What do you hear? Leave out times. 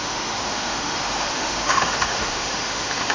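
Steady background hiss, with a few faint clicks and knocks.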